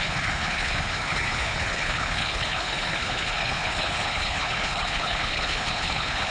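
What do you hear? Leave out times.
Steady, loud rush of freefall wind buffeting the camera's microphone.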